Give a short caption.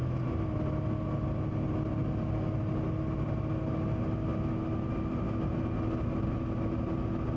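Volvo B7TL double-decker bus's 7-litre Volvo D7 diesel and drivetrain heard from inside, over the drone of its loud cooling fan.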